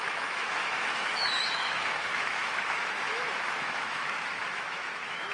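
A large congregation applauding, a steady dense clapping that slowly fades toward the end.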